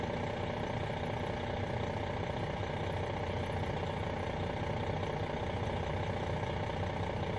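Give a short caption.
The Detroit Diesel Series 60 diesel of a 2001 MCI D4000 coach idling with a steady running note.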